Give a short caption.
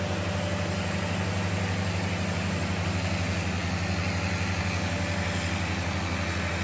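Diesel engines of Mack heavy-haul trucks running under load at low speed, a loud deep drone.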